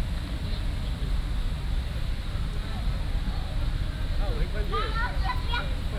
臺南公園, Tainan City - Children's play area
Children's play area, Traffic sound, in the park
18 February 2017, ~16:00